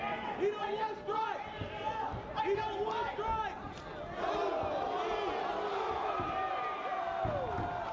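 Spectators and corner men shouting and yelling over one another. The shouts come in separate bursts at first, then swell about halfway through into a steady, louder crowd roar.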